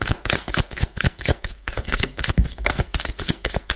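A deck of tarot cards being hand-shuffled: a rapid, uneven run of sharp card snaps and taps, several a second, without pause.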